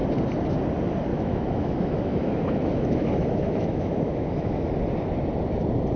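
Wind buffeting the camera's microphone: a steady, dense low rumble with little above it.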